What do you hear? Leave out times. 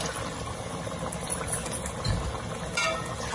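Chickpea and potato curry with freshly added water bubbling in a steel pot on a gas burner, coming up to the boil: a steady bubbling hiss, with four brief louder clicks spread through it.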